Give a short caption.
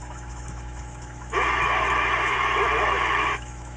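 RCI Ranger CB radio on receive.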